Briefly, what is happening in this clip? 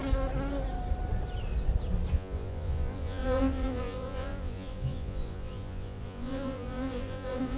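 Honeybees buzzing in the hive.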